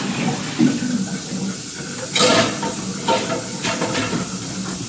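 Dishes and pans being handled: a few light clinks and knocks and one loud clunk about two and a half seconds in, over a steady hiss.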